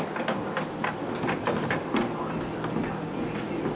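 Canon inkjet printer starting a print job: a run of soft, irregular clicks and ticks from its mechanism, with a faint low hum coming in about halfway through.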